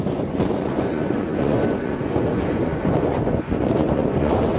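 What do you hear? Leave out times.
Airbus A320neo's twin turbofan engines running at low taxi thrust: a steady jet rush with a faint high whine.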